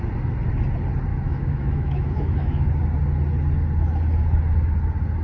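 A motor engine running out of sight, a low steady hum that starts about half a second in and grows louder near the middle, over a continuous background hiss.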